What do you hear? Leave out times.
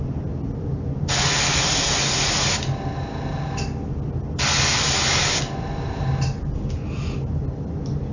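Airbrush spraying paint onto a fishing lure in three bursts of hiss.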